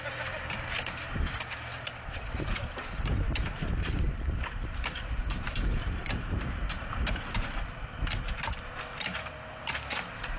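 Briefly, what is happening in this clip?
Steel shovels and ballast forks scraping and clinking into railway track ballast stones, with many sharp strikes throughout, as workers dig out muddy, fouled ballast around the sleepers. A diesel excavator engine runs underneath with a low pulsing rumble.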